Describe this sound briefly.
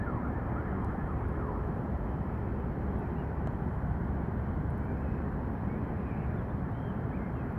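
A faint siren rising and falling in pitch.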